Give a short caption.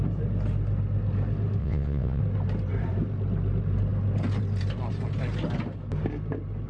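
Evinrude outboard motor idling out of gear with a steady low hum.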